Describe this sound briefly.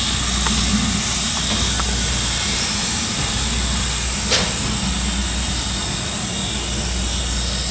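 Norfolk & Western 4-8-0 steam locomotive #475 hissing steam as it slowly pulls away, the sound gradually fading.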